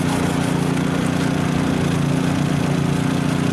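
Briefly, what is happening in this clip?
An engine running steadily at a constant speed, a loud unbroken drone.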